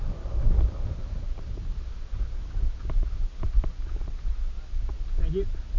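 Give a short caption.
Mountain bike descending rough dirt singletrack, heard through a muffled GoPro: a steady low rumble of tyres and wind with frequent knocks and rattles as the bike rolls over rocks and ruts.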